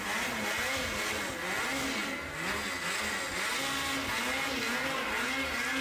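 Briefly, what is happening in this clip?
Snowmobile engine revving up and down.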